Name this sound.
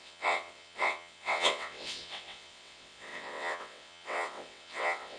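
scissors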